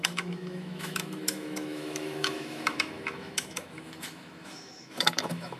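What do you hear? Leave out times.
Socket wrench with a long extension clicking and tapping irregularly as it works the bolts of a Renault Kwid's plastic oil sump.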